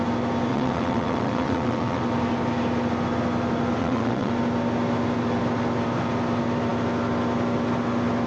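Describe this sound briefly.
Steady mechanical drone with a strong low hum and several fainter higher hum tones, unchanging in level and pitch throughout.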